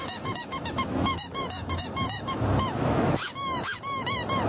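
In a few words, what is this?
squeaky toy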